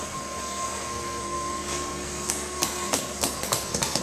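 Hammer taps on wood, sharp and irregular at about two or three a second, starting a little past halfway, over a steady machine hum with a high whine.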